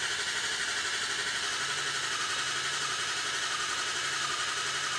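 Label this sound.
diesel engine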